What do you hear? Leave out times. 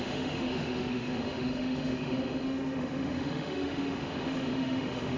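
CNC double-column vertical lathe (VTL-100CNC) running, turning the outer diameter of a large steel ring: a steady machine drone with a low hum that wavers slightly in pitch, a thinner high whine above it and the hiss of the cut.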